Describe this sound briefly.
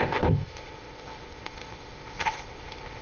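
Handling knocks and clicks inside a plastic kayak hull as the camera is moved about.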